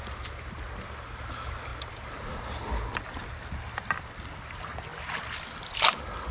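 River current flowing and lapping close by, under a steady low rumble, with scattered light ticks and one louder sharp noise about five and a half seconds in.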